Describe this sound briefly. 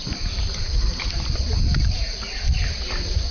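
Steady high-pitched chorus of insects, likely crickets, running continuously, with intermittent low rumbles of wind on the microphone and a few faint clicks.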